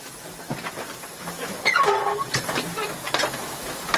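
Narrow gauge Hunslet steam locomotive Covertcoat passing slowly at close range, its wheels and motion giving a run of irregular clanks and knocks on the track. A short wavering pitched sound comes about two seconds in.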